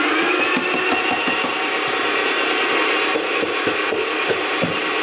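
Breville Smart Grinder Pro electric burr grinder running for about five and a half seconds: a steady motor whine that rises slightly as it spins up, with crackling through it, then stops abruptly. It is run briefly to clear out coffee left in the grinder.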